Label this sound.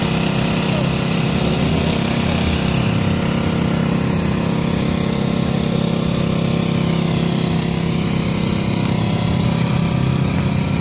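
engine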